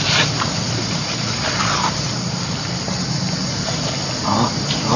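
A steady, high-pitched chorus of insects, with a few short, faint calls over it, about two seconds in and twice near the end.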